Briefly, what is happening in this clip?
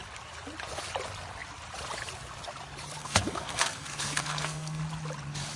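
Swimming-pool water splashing and sloshing as two pugs paddle through it, with a few sharp splashes.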